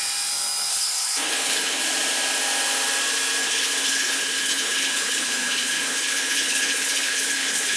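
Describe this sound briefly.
Steady drone of a running machine motor.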